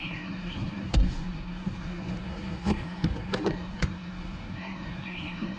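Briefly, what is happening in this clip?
Scattered sharp knocks and clicks of an angler's rod, reel and feet on a fishing boat's deck.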